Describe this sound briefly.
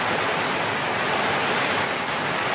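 Heavy rain falling steadily, a dense even hiss of water that swells and eases slightly.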